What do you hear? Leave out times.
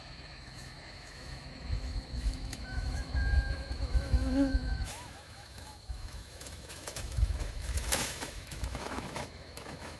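A steady high insect drone.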